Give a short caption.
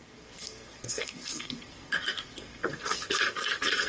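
Small Torx screws being fitted into a metal SSD adapter bracket, set by hand and turned with a precision screwdriver.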